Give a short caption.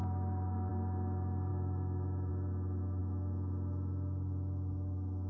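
A gong's sustained resonance: a deep, steady wash of many overlapping tones with no new strike, slowly fading.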